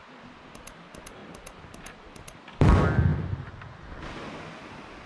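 Steady rush of stream and waterfall water. A run of faint, very high ticks comes in about half a second in, and near the middle there is one sudden loud burst that fades away over a second or so.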